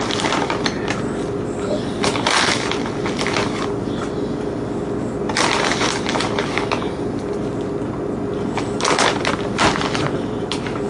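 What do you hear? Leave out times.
Plastic snack bag crinkling in several short bursts as it is handled and tipped up, with crunchy chips being chewed between them, over a steady low hum.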